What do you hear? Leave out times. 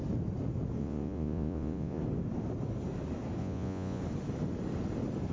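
Wind rushing over the microphone of a moving motorcycle.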